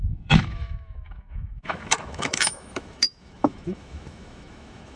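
Winchester 1886 lever-action rifle being handled between shots. A sharp crack with a short metallic ring comes about half a second in. A second or so later comes a quick run of metallic clacks and clinks as the lever action is worked and the spent case is ejected, ending in one sharp click.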